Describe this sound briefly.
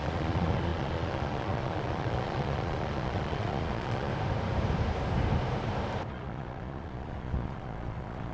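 A train moving on the station tracks.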